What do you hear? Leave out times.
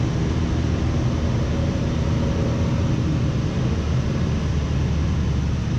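Piper Cherokee PA-28-150's Lycoming O-320 four-cylinder engine and propeller droning steadily, heard inside the cabin.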